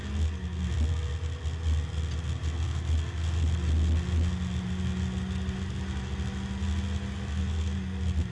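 Porsche 924 race car's four-cylinder engine pulling hard as the car accelerates along a straight, heard loud inside the stripped cabin.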